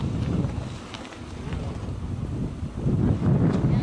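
Wind buffeting the camera microphone, a gusty low rumble that eases briefly about a second in and builds again near the end.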